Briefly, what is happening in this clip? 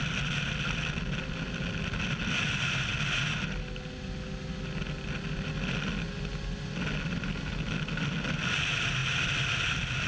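Kawasaki Versys 1000's inline-four engine running at highway speed under heavy wind rush on the camera. The engine note rises in pitch now and then as the throttle is opened.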